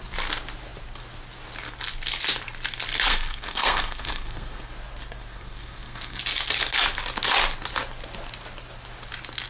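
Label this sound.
card pack wrapper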